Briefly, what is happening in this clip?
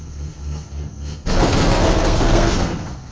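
Cable car gondola cabin riding uphill: a steady low rumble with a fast pulsing beat.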